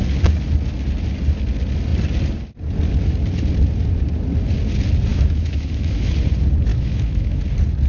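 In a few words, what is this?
wind, van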